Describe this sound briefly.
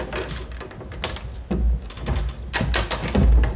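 Peeled willow rods clicking and creaking as they are pierced with an awl and bent upright from a woven round basket base, the work turned on the tabletop. The clicks come irregularly.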